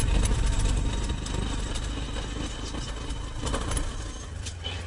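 Motorcycle engine running with a low, steady hum at riding speed, with light clicks and rattles from the bike jolting over a broken, potholed road.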